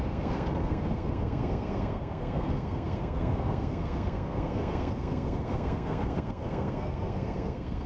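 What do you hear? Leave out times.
Wind buffeting a GoPro Hero3+ microphone while skiing fast down a groomed run, with skis running over the snow.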